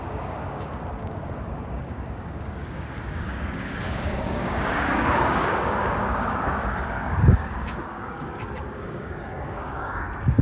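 Road traffic going by, one vehicle swelling and fading around the middle. Two short low bumps of wind or handling on the microphone come in the second half.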